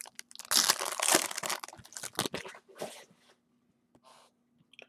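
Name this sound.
card pack wrapper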